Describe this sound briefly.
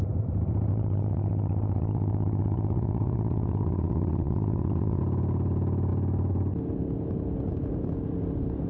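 Motorcycle engine running steadily.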